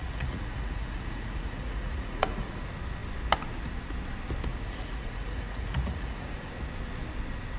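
Computer mouse clicking: about six sharp, separate clicks spread over ten seconds, over a low steady hum of room noise.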